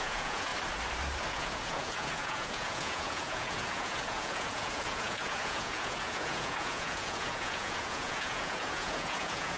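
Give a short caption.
Steady rain: a dense, even hiss scattered with many sharp ticks of individual drops splashing.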